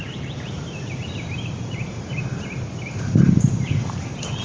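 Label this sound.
bird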